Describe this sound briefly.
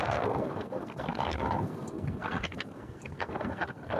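Wind buffeting the microphone in loud, uneven gusts over a vehicle's running noise; it starts abruptly.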